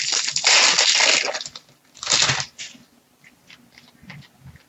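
Hockey card pack wrapper being torn open and crinkled for about a second and a half, with a second short crinkle a little after two seconds. Then come faint light clicks as the cards are handled.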